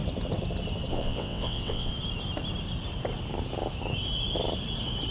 United States Minor Outlying Islands - Laysan albatross soundscape ...
Laysan albatross soundscape ... Sand Island ... Midway Atoll ... laysan albatross calls and bill clappers ... white terns ... canaries ... black noddy ... open lavaliers either side of a fur covered table tennis bat used as a baffle ... background noise ... wind thru iron wood trees ... voices ... doors banging ...